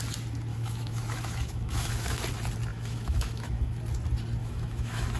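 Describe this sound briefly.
Aluminium foil crinkling and crackling in irregular bursts as a foil-wrapped sandwich is unwrapped by hand, over a steady low hum.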